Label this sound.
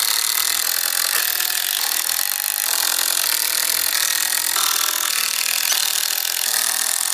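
power drill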